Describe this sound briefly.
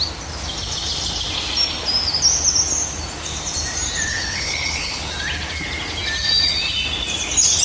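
Woodland birdsong: several birds calling and singing.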